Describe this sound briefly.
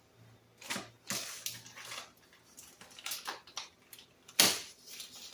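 Food-prep handling noises: scattered light taps and knocks as cheese slices and rolls are arranged in a baking pan.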